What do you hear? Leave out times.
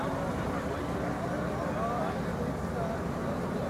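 Steady low machine hum with indistinct voices talking over it.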